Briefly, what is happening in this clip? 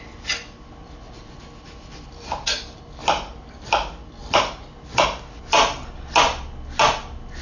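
Kitchen knife slicing a banana into rounds on a cutting board.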